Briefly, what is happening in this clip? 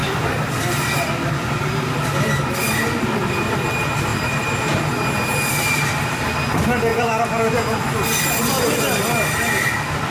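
Meat-cutting band saws running with a steady whine and several harsh screeches as the blades cut through bone and meat, over the hum of the cutting-room machinery and background chatter.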